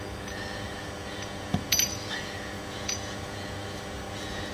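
Hand-pump lever of an Enerpred RTA-50 hydraulic rope cutter being worked through idle strokes, a sharp metallic clink about every one and a half seconds. The strokes purge air from the cutter's hydraulic system.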